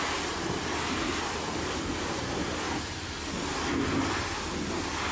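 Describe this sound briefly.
Car-wash high-pressure wand spraying water and soapy foam against a pickup truck's body panels, a steady loud hiss with a low hum underneath.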